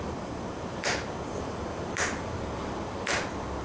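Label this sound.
finger snapping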